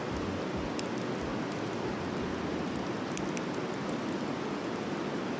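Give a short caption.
Wood campfire crackling, with a few sharp pops, over the steady rush of river water.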